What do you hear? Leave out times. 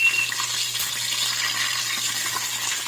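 Chicken necks deep-frying in oil in a wok, sizzling steadily.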